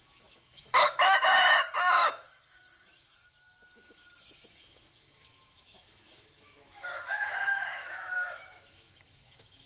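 A rooster crows loudly about half a second in. Two fainter crows follow later.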